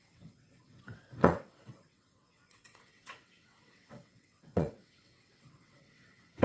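Large knife cutting down through roast pork belly with crunchy crackling and hitting the wooden chopping board in a few sharp strokes: loud ones about one and a half seconds in, near five seconds and near the end, with a lighter one in between.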